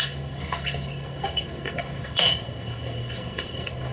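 Close-up eating sounds of corn on the cob being chewed: short wet smacks and clicks, two standing out, one just after the start and the loudest about two and a half seconds in, over a low steady hum.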